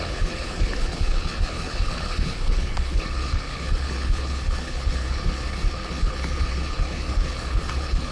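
Three-wheeler ATC's small single-cylinder engine running at a fairly steady speed while riding on dirt, with wind buffeting the microphone.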